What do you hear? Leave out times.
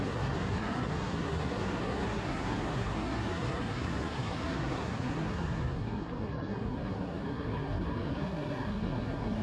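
Steady rush of breaking surf and foamy wash over sand, with wind buffeting the microphone.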